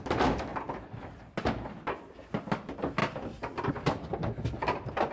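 Irregular wooden knocks and bumps as a sauna's wooden roof panel is shifted into place on top of the wall panels. The loudest come just after the start and about half a second in, followed by a run of lighter knocks.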